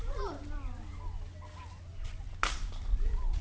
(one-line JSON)
{"title": "Puerto Gaitán, Meta, Colombia - Hogar Los Amigos ICBF-Resguardo Sikuani de Wacoyo", "date": "2014-07-29 10:05:00", "description": "Audio grabado en el hogar Los Amigos de Instituto Colombiano de Bienestar Familiar el miércoles 30 de julio de 2014 en el marco del Proyecto Piloto de Investigación, Sonoridad Sikuani, del Plan Departamental de Música del Meta.", "latitude": "4.33", "longitude": "-72.01", "altitude": "192", "timezone": "America/Bogota"}